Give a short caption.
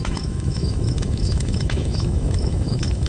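Crackling fire with a low steady rumble and a few sharp pops.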